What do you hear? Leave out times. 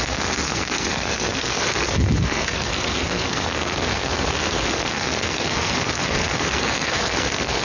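Steady rain falling.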